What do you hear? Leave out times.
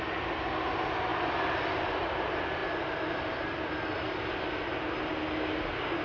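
Boeing 747-400 freighter's four jet engines running as it taxis, a steady whine with slowly gliding tones.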